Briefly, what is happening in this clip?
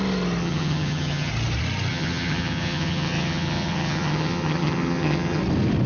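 Classic muscle car engines accelerating as the cars pull away down the street.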